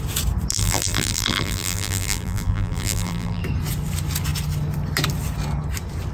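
Sharp clicks and light scraping of a screwdriver prying the rubber dust covers off a rear brake caliper's bolts: three quick clicks about half a second in and one more about four and a half seconds in, over a low steady hum.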